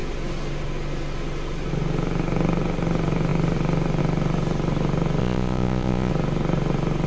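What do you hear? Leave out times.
Car engine idling while the car stands still, heard from inside the cabin as a steady low hum.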